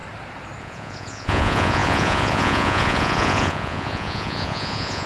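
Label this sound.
ambient noise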